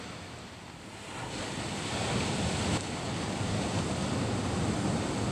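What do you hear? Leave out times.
Ocean surf.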